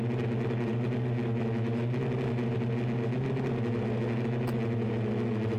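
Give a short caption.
Six brushless motors with 10-inch propellers on a hand-built DJI F550-style hexacopter, buzzing steadily in flight and heard very loud from the onboard camera beside the props.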